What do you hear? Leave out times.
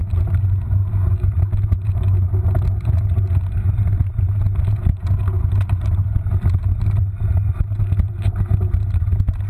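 Mountain bike riding fast down a rough forest trail, picked up by a handlebar-mounted GoPro HD960: a loud, steady low rumble with constant small knocks and rattles as the bike runs over the bumpy ground.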